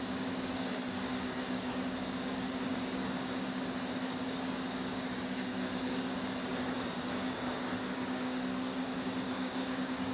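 Quadcopter's electric motors and propellers in flight, heard from the camera on the aircraft itself: a steady hum with a thin high whine above it, over a steady hiss.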